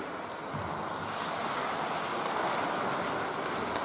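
Ice hockey rink game sound: a steady rush of noise with skate blades on the ice, and a short higher scrape of a skate about one and a half seconds in.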